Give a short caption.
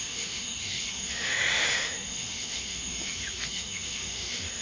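Steady high trill of crickets.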